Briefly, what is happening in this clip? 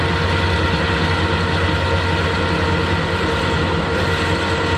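Harrison lathe running steadily with its chuck spinning.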